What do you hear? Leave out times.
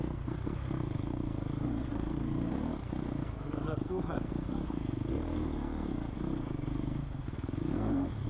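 Enduro motorcycle engine pulling at low revs, the throttle opening and closing as the bike climbs a wet, rocky creek bed, with scattered knocks and clatter from the tyres and bike over stones.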